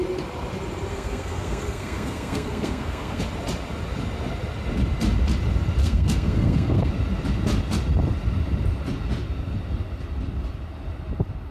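JR 211 series electric multiple unit moving off along the track, its wheels clicking, often in pairs, over rail joints as the cars pass, over a steady rumble. The sound is loudest about five to eight seconds in and fades as the last car draws away.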